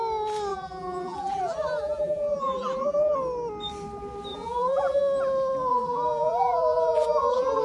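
Several wolves howling together in chorus, their long overlapping howls gliding up and down in pitch and crossing one another. The chorus thins briefly about four seconds in, then swells again.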